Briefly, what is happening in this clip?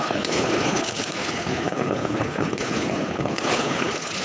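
Fireworks and firecrackers going off all over at once: a dense, unbroken crackle of many overlapping pops and bangs.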